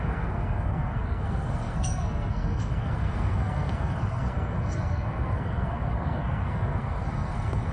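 Outdoor ambience: a steady low rumble with small birds chirping faintly, including one short high call about two seconds in.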